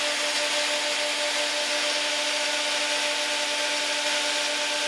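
DeWalt angle grinder in a homemade jig grinding across a worn metal roller mill wheel on a shallow truing cut. It gives a steady grinding hiss with a constant whine.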